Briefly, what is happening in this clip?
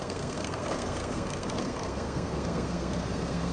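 Engines of a river car ferry running steadily.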